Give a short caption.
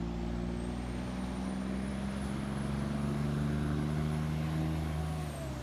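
Straight-piped Kenworth T800's diesel engine pulling a heavy lowboy load, its note climbing and dropping back again and again as it shifts up through the gears.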